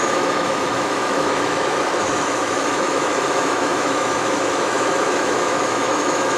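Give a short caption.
Bridgeport vertical milling machine running.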